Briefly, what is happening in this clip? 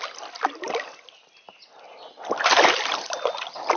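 Water splashing and sloshing in irregular bursts as a net fish trap is handled and pulled about in a shallow stream.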